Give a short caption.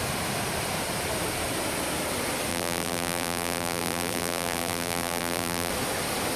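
Waterfall sliding down a broad sloping rock slab into a pool: a steady, even rushing of water.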